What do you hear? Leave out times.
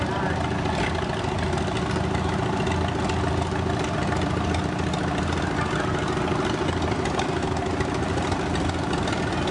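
Vintage farm tractor engines running at a slow, steady idle as several tractors drive past, with a low, even hum that holds through the whole stretch.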